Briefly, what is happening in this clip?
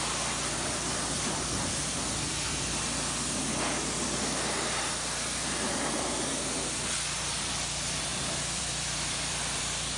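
Kranzle K1322TS electric pressure washer spraying: a steady hiss of the water jet hitting a tyre and wheel well, with the low hum of the washer's motor and pump underneath.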